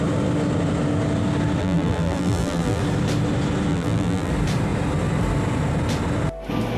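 Steady cabin noise of a jet airliner in cruise, jet engines and rushing air with a constant low hum. It cuts out for a moment near the end, then carries on a little quieter.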